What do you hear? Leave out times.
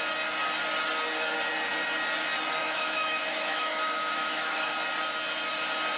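CNC router spindle running steadily, its 9 mm high-speed-steel bit spiralling down into a Douglas fir 2x4 to cut a hole. The cut runs hot enough to give off puffs of smoke.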